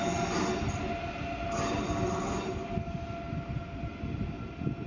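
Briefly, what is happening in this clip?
Deutsche Bahn ICE electric high-speed train pulling out of the station past the platform: a steady whine from its traction motors over the rumble of wheels on rail.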